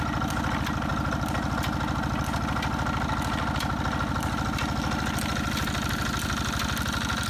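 Small stationary engine running steadily, belt-driving a sugarcane crusher with a large flywheel. Its rapid, even firing pulses come with a thin steady whine and scattered sharp clicks.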